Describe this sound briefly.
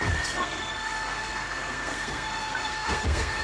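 Steady rain falling on a wet lot and truck trailers.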